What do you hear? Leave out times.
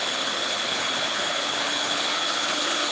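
Heavily loaded Mercedes-Benz Axor tractor-trailer's diesel engine labouring up a steep climb, still short of the power to take it easily.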